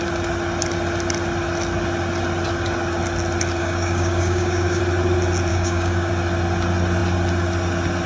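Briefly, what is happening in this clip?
Hot air rework station running steadily.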